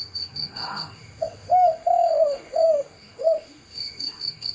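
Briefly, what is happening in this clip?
Spotted dove cooing: a phrase of four or five notes.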